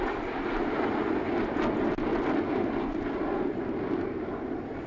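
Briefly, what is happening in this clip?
Jet engine noise from a formation of aerobatic jets flying overhead.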